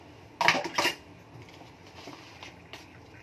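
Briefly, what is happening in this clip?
Chopsticks stirring noodles in a paper cup-noodle cup, clicking and tapping against the cup.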